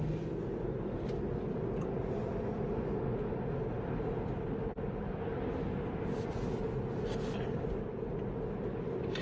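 Steady road and tyre noise inside a Tesla's cabin while driving, with no engine sound. The sound drops out for a moment about halfway through.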